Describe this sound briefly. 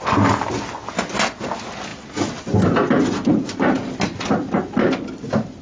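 Someone climbing into the driver's seat of an old Triumph Spitfire: clothing rustling, short squeaky creaks and a string of irregular knocks and clicks.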